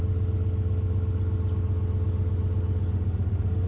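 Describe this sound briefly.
Motor grader's diesel engine running steadily.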